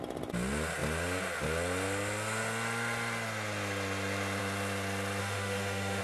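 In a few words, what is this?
chainsaw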